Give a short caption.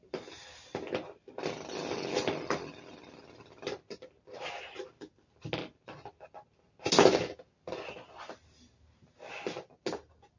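Lego spinning tops and pieces being handled and launched, knocking and clattering in irregular bursts.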